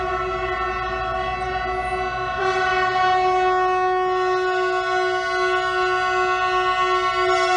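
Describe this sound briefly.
Locomotive horns held in long, overlapping blasts as a train of freight locomotives rolls slowly through the station. The tones shift a few times.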